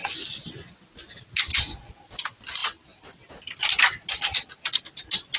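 Computer keyboard being typed on: a few scattered keystrokes, then a quicker, irregular run of key clicks over the last couple of seconds.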